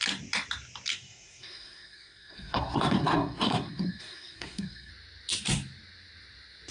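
Small magnetic balls clicking together as they are snapped into place. There are a few sharp clicks early on, a dense run of clicks a little before the middle, and two more clicks about three quarters of the way through.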